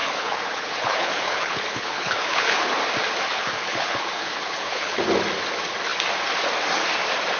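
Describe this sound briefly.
Pool water splashing and sloshing steadily as a polar bear wrestles a blue plastic drum in the water, with a few sharper hits scattered through.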